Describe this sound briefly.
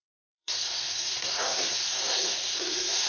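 Tomatoes and green chillies sizzling in hot oil in a steel kadhai while a ladle stirs them.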